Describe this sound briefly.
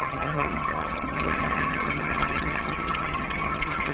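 Underwater gurgling and bubbling of scuba divers' exhaled air streaming from their regulators, coming in irregular surges, over a steady high hum.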